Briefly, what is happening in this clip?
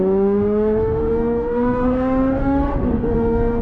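Loud superbike engine and exhaust running on the road.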